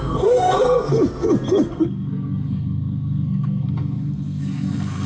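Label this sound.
laughter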